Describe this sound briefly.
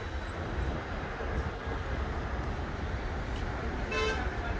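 Dense city road traffic: a steady rumble of engines and tyres.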